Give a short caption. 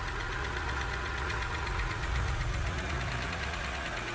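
BMW N52 3.0-litre straight-six idling, with a fast, steady ticking from the top of the engine: the well-known N52 hydraulic lifter tick, which the owner puts down to oil too thick for the lifters and calls harmless.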